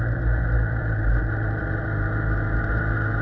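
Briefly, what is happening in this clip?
Motorcycle engine running steadily while riding, its pitch rising and falling slightly as the throttle changes through the curves, over a constant wind rumble on the microphone.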